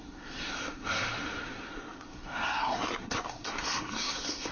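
A man eating close to the microphone, mouth full of kimchi-braised beef short rib: a drawn-out breath for about two seconds, then a cluster of sharp mouth clicks and smacks from chewing about two and a half seconds in.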